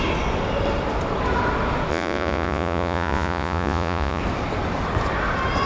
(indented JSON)
{
  "title": "Theater, Dnipro, Ukraine - Theater - Indoors [Dnipro]",
  "date": "2017-05-26 16:05:00",
  "latitude": "48.46",
  "longitude": "35.07",
  "altitude": "103",
  "timezone": "Europe/Kiev"
}